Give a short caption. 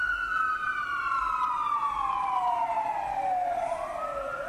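Two emergency-vehicle sirens wailing slightly out of step. Each rises quickly.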